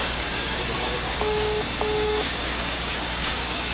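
Telephone ringback tone through a smartphone's loudspeaker while an outgoing call waits to be answered: one double ring, two short beeps of a single steady tone in quick succession, about halfway through.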